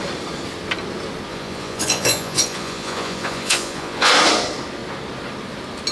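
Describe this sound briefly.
Spanner and pliers clinking and scraping against a rusty steel tank dashboard panel as small fittings are worked loose: scattered sharp metallic clicks.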